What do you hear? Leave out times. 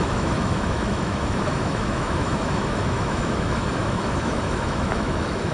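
Steady rushing of a small stream's flowing water.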